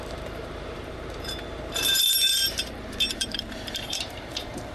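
Shattered glass clinking: one bright ringing clink about two seconds in, then scattered small clinks and rattles, over an engine running steadily in the background.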